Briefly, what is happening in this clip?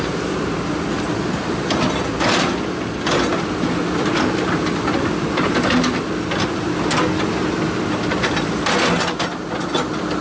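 Diesel engines of two JCB 3DX backhoe loaders running steadily under load, with clanks and scrapes of their steel buckets against broken brick and concrete.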